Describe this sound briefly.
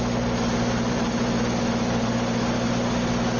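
Engines running with a steady drone, over the hiss and crackle of stick (shielded metal arc) welding on a steel pipe joint.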